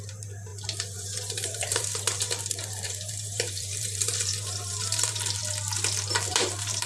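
Oil heating in a cooking pan, a steady hiss that builds about half a second in, dotted with small crackles, over a steady low hum.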